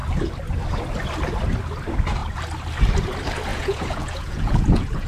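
Wind rumbling on the microphone and sea water lapping against the hull of a small open boat, with a couple of brief knocks.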